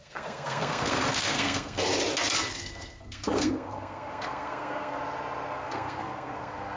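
An old lift's metal doors and collapsible lattice gate are slid shut, rattling for a few seconds and ending in a sharp clank about three and a half seconds in. Then comes a steady hum as the lift runs.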